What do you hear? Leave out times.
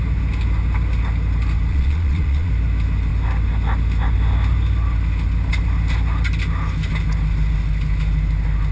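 Mercedes 560SEL's 5.6-litre V8 running steadily at low revs, heard from inside the race car's cabin as an even low drone.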